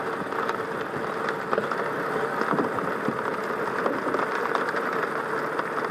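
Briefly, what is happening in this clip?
Car driving in the rain: steady engine and road noise with a faint constant hum and scattered light ticks throughout.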